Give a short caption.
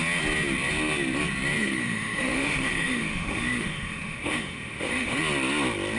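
Kawasaki KX250F motocross bike's four-stroke single-cylinder engine, heard close up while riding, revving up and down again and again, its pitch climbing and dropping through throttle and gear changes. Scattered clattering knocks come from the bike going over the rough, rutted dirt.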